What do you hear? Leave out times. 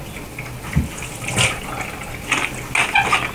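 Pepper being shaken by hand over cubed raw potatoes in a bowl.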